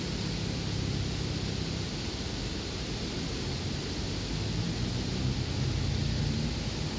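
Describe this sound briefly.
Steady rain falling, an even hiss.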